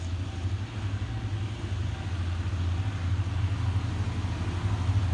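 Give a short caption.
Hitachi diesel-electric locomotive 4514 approaching with its train.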